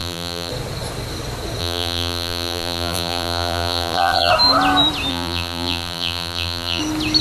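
A high, steady insect drone, then from about halfway a bird calling in a quick series of short falling chirps, a few a second, with a few short low calls underneath.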